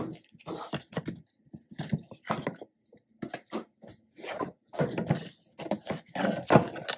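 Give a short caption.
Cardboard album box and paper inserts being handled: a busy run of scrapes, taps and rustles as hands slide the card packaging, lift the box lid and pull out the contents.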